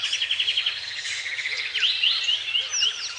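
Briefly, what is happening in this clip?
Several songbirds singing and chirping over one another without a break.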